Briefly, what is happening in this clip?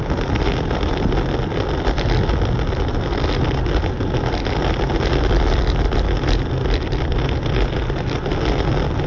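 Steady wind rush and low rumble on a bicycle-mounted camera's microphone while riding at about 20 mph.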